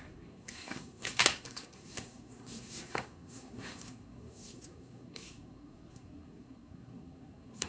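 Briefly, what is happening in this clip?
A deck of oracle cards being shuffled by hand: a run of irregular card flicks and slaps.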